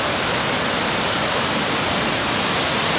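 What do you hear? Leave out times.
Waterfall pouring over rock ledges.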